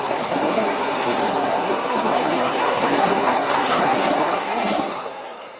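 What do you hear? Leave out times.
EH500 electric locomotive hauling a long container freight train past at close range.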